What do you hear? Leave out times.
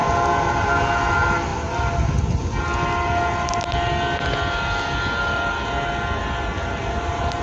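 Air horn of an approaching CN SD70M-2 diesel locomotive sounding a chord: one long blast, a short break.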